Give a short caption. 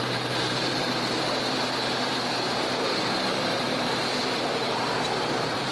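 A steady low mechanical hum over an even hiss of outdoor background noise.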